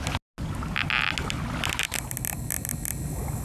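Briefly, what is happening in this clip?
Small waves lapping and splashing at a lake shore, with wind rumbling on the microphone.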